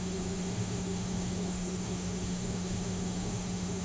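Hawkins Classic 1.5-litre aluminium pressure cooker venting steam through its pressure regulator, a steady hiss over a steady low hum: the cooker has come up to pressure.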